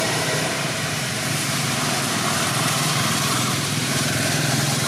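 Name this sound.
vehicle engine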